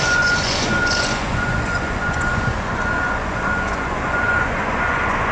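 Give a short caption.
Reversing alarm of a construction vehicle.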